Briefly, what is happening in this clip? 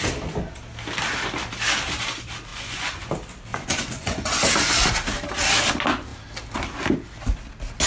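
Flat-pack desk parts being unpacked and handled: irregular clattering and knocking of boards and fittings, with short rustles of cardboard and plastic packing.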